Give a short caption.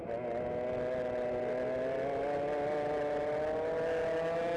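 Onboard sound of a racing kart's two-stroke engine at full race pace.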